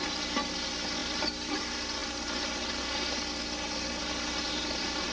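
Pickerel fillets sizzling steadily as they fry in butter and oil in a stainless-steel skillet.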